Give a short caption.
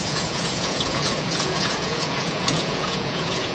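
Stainless steel spoon stirring a thin, gritty dipping sauce in a ceramic bowl: steady wet scraping with repeated light clinks of metal on the bowl.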